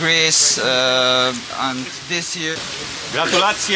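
A man's voice speaking with long drawn-out vowels over a steady background hiss, with a short pause a little past the middle before he speaks again.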